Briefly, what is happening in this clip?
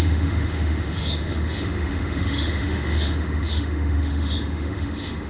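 Outdoor ambience.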